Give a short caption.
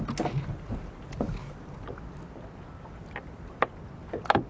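Several sharp knocks and clicks at uneven intervals, from a landed bass being handled and unhooked against the boat, over a steady low hiss of wind and water.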